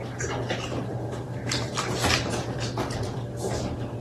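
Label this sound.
rustling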